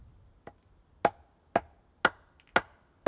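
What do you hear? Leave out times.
A wooden mallet knocking down on the top of a wooden stake, driving it into the ground.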